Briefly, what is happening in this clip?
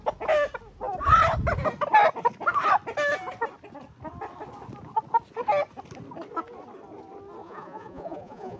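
A large flock of chickens clucking, with roosters crowing now and then.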